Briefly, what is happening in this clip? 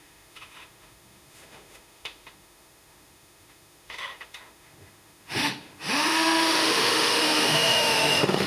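Cordless drill/driver driving No. 12 wood screws through a wooden boat plank into the frame on a low torque setting.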